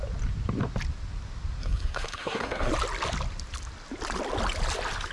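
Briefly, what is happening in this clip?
Water splashing and knocking against a kayak, with a low rumble over the microphone.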